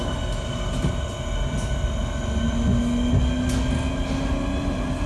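Class 465 Networker electric multiple unit, with Hitachi IGBT inverters driving Brush traction motors, heard from inside the carriage as it pulls away: a steady electric hum of several fixed tones over a low rumble. From about halfway through, a lower tone slowly rises in pitch as the train gathers speed.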